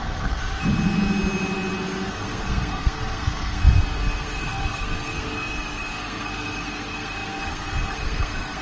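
Hydraulic power unit of a transformer core stacking table, an electric motor and pump, running steadily as its cylinder tilts the table upright; a thin high whine joins about a second in, and there is a brief thump about four seconds in.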